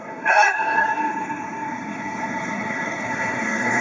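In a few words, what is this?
freight train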